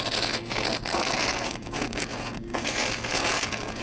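Baking paper lining a square cake tin crinkling and rustling as it is brushed with oil, in irregular scrapes and crackles.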